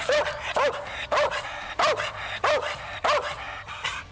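A squirrel dog barking steadily in short, evenly paced barks, about two a second, each bark rising and falling in pitch: treed on a squirrel.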